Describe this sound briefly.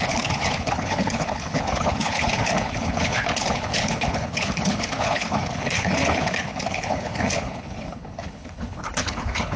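Custom multi-bay ground-penetrating radar cart being hand-pulled over asphalt: its wheels, skid plates and metal frame rolling and rattling, with many small knocks.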